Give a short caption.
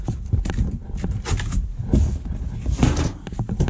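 Rummaging in a cardboard box of plastic-wrapped metal parts: irregular knocks and clicks, with brief rustles of cardboard and plastic wrapping.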